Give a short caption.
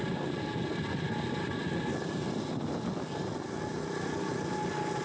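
Apollo 125cc pit bike's single-cylinder four-stroke engine running while the bike is ridden, its note rising and dipping with the throttle.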